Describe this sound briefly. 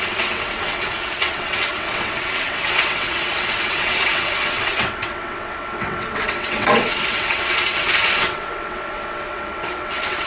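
Electric arc welding on steel reinforcing bars: the arc's steady crackling hiss, in three runs with short breaks between welds.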